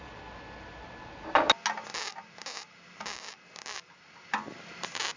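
MIG welder arc crackling in short triggered bursts on thin 18-gauge sheet metal, pulsed on and off to bridge a gap while keeping the heat low. A steady low hiss runs for about two seconds, then about eight brief crackling bursts follow.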